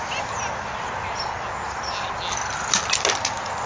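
A hard plastic wiffle ball impact: one sharp crack about three seconds in, then three lighter clicks in quick succession, over steady outdoor background noise.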